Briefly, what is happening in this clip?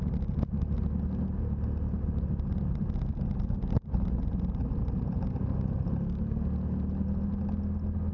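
Motorcycle engine heard from on board, running steadily at road speed on gravel.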